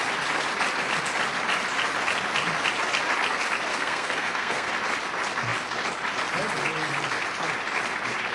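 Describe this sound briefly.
An audience applauding.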